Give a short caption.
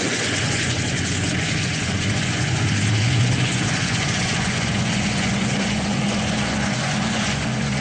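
A B-29 Superfortress's four Wright R-3350 radial engines running with propellers turning as the bomber taxis past and away down the runway.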